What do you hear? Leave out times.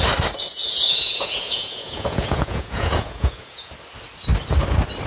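Forest birds chirping and trilling in short high calls, with a few brief soft thumps and rustles scattered through.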